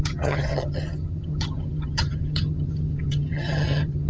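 Close-miked chewing, with short wet mouth clicks and smacks scattered through, over a steady low hum.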